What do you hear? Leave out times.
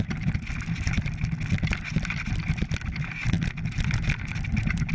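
Mountain bike rolling fast down a rocky track: a constant low rumble of wind and tyre noise on the bike-mounted camera's microphone, with frequent rattles and knocks as the tyres strike stones.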